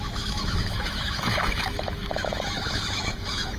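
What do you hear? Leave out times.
A northern pike being reeled in alongside an aluminium boat, splashing at the surface.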